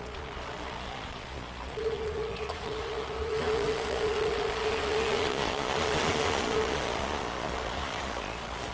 Liuqiu Township, Pingtung County - In front of the temple
In the square in front of the temple, Tourist, Sound of waves and tides
Zoom H2n MS +XY
Pingtung County, Taiwan, 1 November 2014